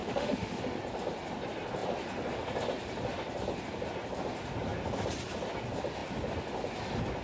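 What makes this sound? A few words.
train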